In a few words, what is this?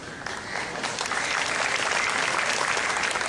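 applause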